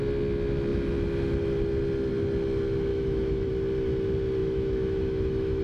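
Taotao Zummer 50cc four-stroke scooter engine running at a steady cruise, one even drone that does not rise or fall. The air cleaner's intake noise is so loud it is like screaming inside the helmet.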